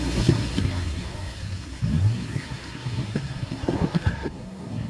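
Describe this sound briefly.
Sports cars driving out one after another.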